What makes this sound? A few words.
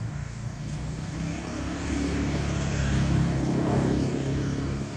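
motor vehicle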